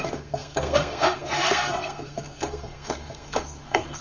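A wooden spatula stirring a watery grain mixture in a stainless steel pot, knocking against the sides several times, with a longer swishing scrape about one and a half seconds in.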